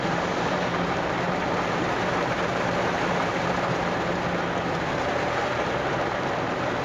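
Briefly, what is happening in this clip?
Heavy downpour falling on a moving car, with tyres hissing on the flooded road: a steady, unbroken rush of noise.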